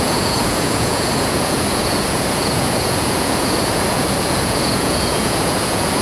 Beside farmland, Cicada sounds, Birds singing, Insects sounds, The sound of water streams
Zoom H2n MS+XY